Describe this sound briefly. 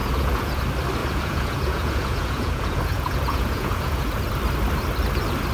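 A river flowing with a steady, even rush, and faint small chirps scattered over it.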